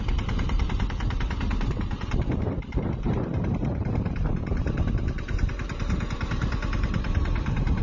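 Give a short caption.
Mahindra Yuvraj 215 tractor's single-cylinder diesel engine running steadily, close up, with a fast pulsing beat.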